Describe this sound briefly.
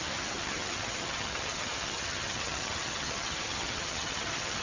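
A thin waterfall pouring down a rock face and splashing onto the rocks below: a steady rushing hiss.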